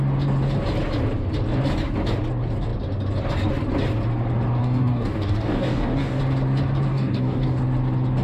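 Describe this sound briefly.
Prerunner truck's engine pulling hard at speed on a dirt road, heard from inside the cab along with tyre and road noise and scattered rattles.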